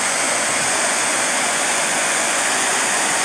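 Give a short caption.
Water cascading from a large fountain over a wall in a wide sheet and splashing into a shallow pool below: a steady, unbroken rush of falling water.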